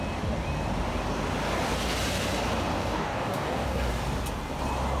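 Cars driving over a level crossing, tyre and engine noise from a steady stream of traffic, one passing close about two seconds in, with wind on the microphone. The crossing's warbling two-tone alarm carries faintly through the first second, then stops.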